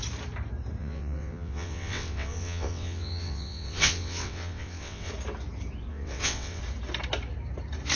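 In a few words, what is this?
rooster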